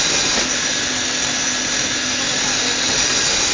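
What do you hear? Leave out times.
Small electric motor and plastic gears of an RC toy car whirring steadily as its wheels spin on Lego Technic rollers.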